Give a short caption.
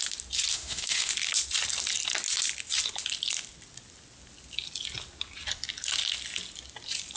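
Hands squishing and kneading clear slime, making irregular sticky crackles and clicks.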